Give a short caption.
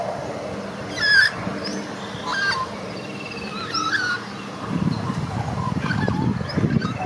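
White-backed Australian magpie warbling: a run of short, gliding, pitched notes.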